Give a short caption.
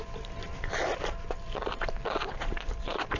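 Close-miked eating sounds: wet biting and chewing of chili-coated enoki mushrooms.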